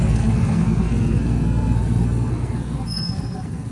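Low rumble of a motor vehicle's engine, loud at first and fading over a few seconds, with faint voices in the background.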